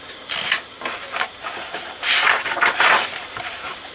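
Page of a hardcover picture book being turned by hand: soft paper rustles and a longer sliding swish near the middle as the page goes over.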